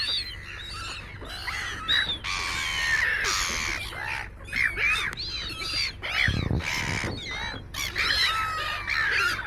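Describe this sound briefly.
A flock of gulls calling over and over, many short arching calls overlapping without a break, scattered with sharp knocks.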